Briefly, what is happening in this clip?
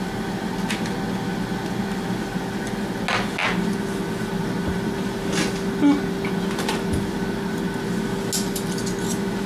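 Kitchen handling sounds: a few scattered knocks and clatters of utensils and dishes on a counter.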